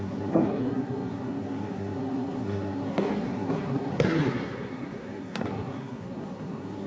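Several thuds of bodies and hands slapping onto the training mat as thrown aikido partners take breakfalls, the loudest about four seconds in, over a steady electrical hum.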